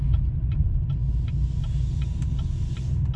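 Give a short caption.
Inside the cab of a GMC Sierra 2500HD with a tuned L5P Duramax 6.6-litre V8 turbodiesel, the engine and road give a steady low rumble at low speed. Over it the turn signal ticks evenly.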